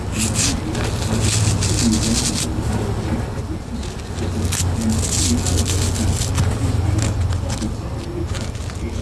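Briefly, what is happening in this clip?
Fingers picking and tearing at a tough silken cocoon, heard as faint scratching and soft clicks.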